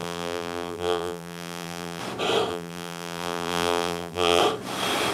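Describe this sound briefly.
Short, soft puffs of breath blown by mouth onto wet acrylic pour paint, about six in a row, spreading the paint to enlarge the cells and blend them into the background.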